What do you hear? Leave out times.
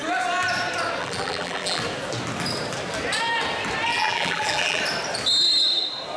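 Basketball game sounds in a gym: a ball dribbling on the hardwood, sneakers squeaking and voices shouting across the court.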